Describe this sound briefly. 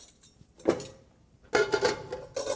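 Metal spoon and frying pan clinking and clattering in several short bursts of handling, the pan clattering as it is moved off the stovetop.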